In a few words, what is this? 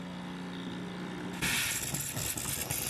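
steam wand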